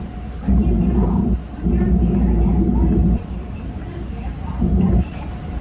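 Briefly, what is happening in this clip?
Cab of a JR 313 series electric train running on.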